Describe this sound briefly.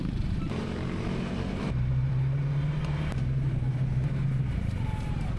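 Motor scooter engine running under way, with road noise and wind rushing over the microphone from the moving bike. There is a steady low hum, and the sound shifts abruptly a few times.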